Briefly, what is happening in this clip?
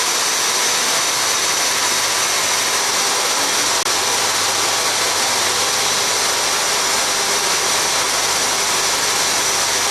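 Steady, loud hiss of a chilled compressed-air jet blowing onto the cut, over a machine spindle running at 3000 rpm as an indexable carbide insert engraves S45C carbon steel 0.6 mm deep.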